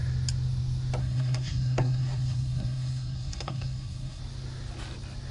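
A handful of light metal clicks and taps, spaced irregularly, from a hand wrench and metal parts being worked around the engine mount. A steady low hum runs underneath and slowly fades.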